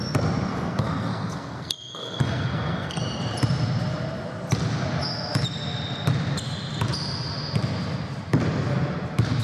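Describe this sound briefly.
Indoor basketball game sounds: a ball bouncing on a hardwood floor and sneakers squeaking in short high chirps as players move.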